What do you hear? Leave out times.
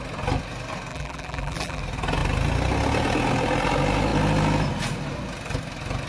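Sonalika DI 750 tractor's diesel engine labouring under load on a steep climb.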